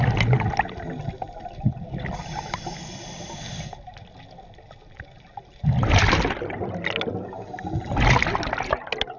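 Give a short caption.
Scuba regulator breathing underwater.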